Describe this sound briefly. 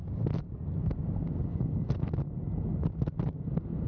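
Strong wind buffeting the microphone: a loud, continuous low rumble.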